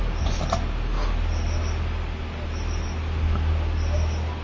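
Steady low hum with faint high chirps coming in pairs about once a second.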